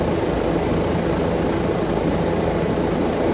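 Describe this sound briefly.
Aircraft engine running steadily in flight, heard from inside the cabin: an even, unchanging hum.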